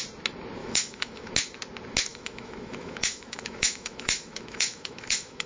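Piezo grill ignitor being fired again and again, a run of about ten sharp snapping clicks roughly one every half second, each click sending a spark into a multimeter's test lead.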